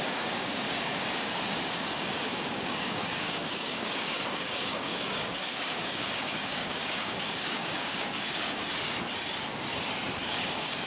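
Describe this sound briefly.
Air pump running steadily, blowing air through a hose into the leg chamber of an inflatable vinyl ride-on wolf as it fills, with ocean surf underneath.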